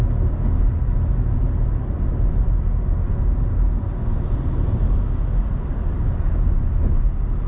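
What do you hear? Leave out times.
Car driving along a road: steady low rumble of engine and tyre noise.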